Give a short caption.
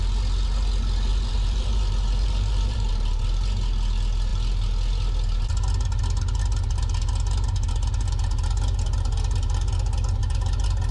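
GM 602 crate small-block V8 in a dirt-track modified race car, idling steadily.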